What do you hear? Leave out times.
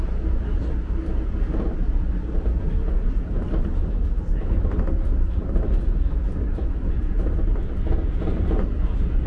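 Rubber-tyred suspended monorail car of the Shonan Monorail running along its track, heard from inside the front cab: a steady low rumble of running gear and motors, with a few light knocks.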